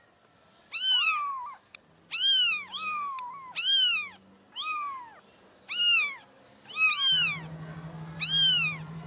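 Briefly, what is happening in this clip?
Young kitten mewing over and over, calling for its mother.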